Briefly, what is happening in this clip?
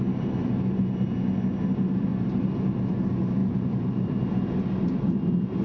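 Cabin running noise of a Tohoku Shinkansen bullet train at speed: a loud, steady rumble with a low hum.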